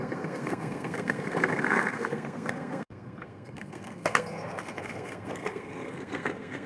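Skateboard wheels rolling on rough asphalt, with one sharp clack of the board a little past the middle as a trick is popped or landed.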